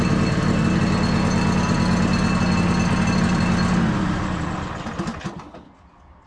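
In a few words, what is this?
lawn tractor engine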